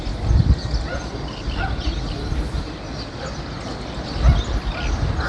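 Dawn outdoor ambience: scattered short bird calls over an uneven low rumble.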